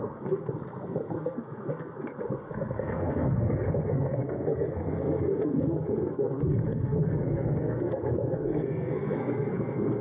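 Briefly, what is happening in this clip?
Underwater ambient noise as picked up by a submerged camera.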